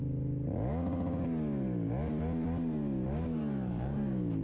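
Yamaha MT-07's parallel-twin engine under the rider: it holds a steady note, then from about a second in the revs climb and drop several times as the throttle is opened and closed.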